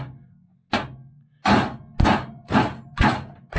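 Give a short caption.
Ball-peen hammer striking a 1½-inch, half-inch-drive socket that drives a bearing into a cast snowmobile chain case by its outer race.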